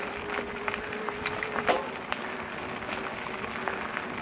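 Specialized Turbo Levo e-bike's mid-drive motor whining at a steady pitch under load on a steep climb, over the rush of tyres on a dirt 4WD track with scattered sharp clicks from stones and the drivetrain.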